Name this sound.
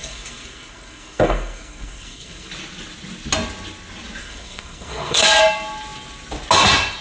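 clinking objects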